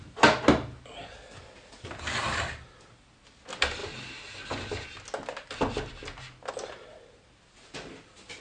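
Handling noise of a computer monitor, its cables and a keyboard being moved about on a desk: a run of knocks and clicks, with a longer scraping rustle about two seconds in.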